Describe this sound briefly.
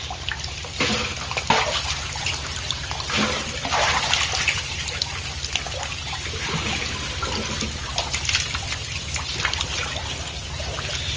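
Live catfish crowded in shallow water, wriggling and splashing: many small irregular splashes over a steady trickle of water, with a plastic scoop dipping in among them.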